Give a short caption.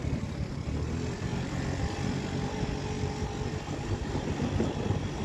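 RKS Azure 50 Pro 50cc scooter engine running steadily at low speed on a rough dirt road, with wind and road noise around it.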